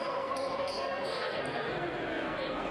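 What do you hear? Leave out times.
Live basketball game sound in a large gymnasium: voices and chatter echoing through the hall, with a basketball bouncing on the hardwood court.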